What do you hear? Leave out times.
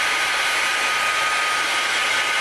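Handheld electric heat gun blowing hot air, a steady rushing hiss with a thin constant whine, shrinking clear heat shrink tubing over a cable label.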